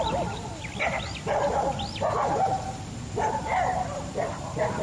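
Dog barking in repeated short bouts, a cluster of barks every half second to a second.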